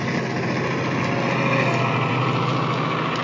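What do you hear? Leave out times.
Model Class 68 diesel locomotive's sound decoder (JMC sound file on an ESU LokSound 5, through an EM2 speaker) playing a steady deep diesel engine under power.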